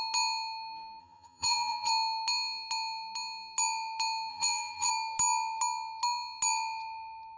21.01.2009 13:50
kuhglocke, vermutlich aus dem touristenladen, mit der aufschrift "kleinwalsertal" / cowbell, probably from the tourist shop, with label "kleinwalsertal"
Berlin, Deutschland, 21 January 2009, 13:50